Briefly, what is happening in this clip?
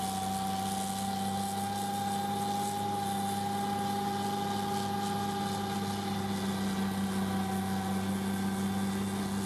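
CAT machine with a Contant snowblower running steadily under load, a constant engine drone with a steady whine above it while the auger chews through a snowbank.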